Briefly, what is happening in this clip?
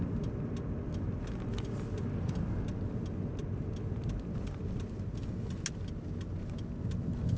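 Steady road and engine noise of a car being driven, heard from inside the cabin.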